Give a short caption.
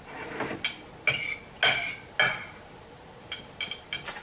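A metal fork clinking and scraping against a plate of ramen noodles during eating, in short scattered clicks with a few longer scrapes.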